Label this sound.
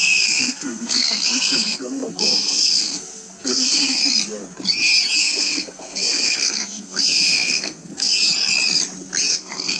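animal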